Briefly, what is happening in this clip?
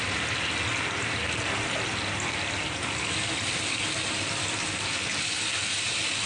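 Food frying in oil in a metal pan while it is stirred with a spatula.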